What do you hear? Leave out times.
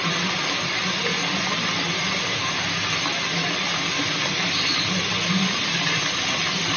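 Uzhunnu vadas (black gram fritters) deep-frying in a pan of hot oil.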